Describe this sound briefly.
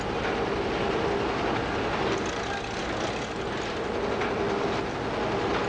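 Wire nail making machine running at speed.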